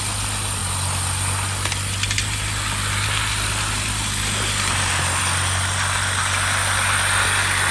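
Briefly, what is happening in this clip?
Model locomotive running along garden railway track: a low steady mechanical hum with a few faint clicks.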